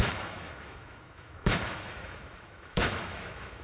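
Aerial firework shells bursting: three sharp bangs, about a second and a half apart, each trailing off into a fading echo.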